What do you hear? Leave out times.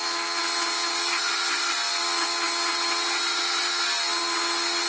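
Milling machine spindle running a carbide end mill through mild steel under flood coolant: a steady machine whine over the constant hiss of the cut.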